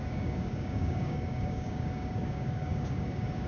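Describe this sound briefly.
Steady cabin noise inside a Boeing 787-9 airliner in flight: a low rumble from its Rolls-Royce Trent 1000 engines and the airflow, with a faint steady whine running over it.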